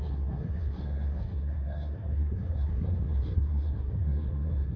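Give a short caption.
Steady running rumble heard inside the cab of a DB Class 185 (Bombardier TRAXX) electric locomotive travelling along the line, with faint high steady tones and scattered light ticks over it.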